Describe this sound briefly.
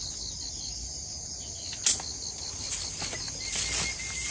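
Insects chirring steadily with a high, pulsing buzz.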